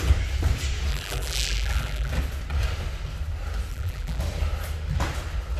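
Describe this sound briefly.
Sparring with gloves and shin guards: irregular thuds and slaps of punches and kicks landing on gloves, guards and body, with footwork on the mats.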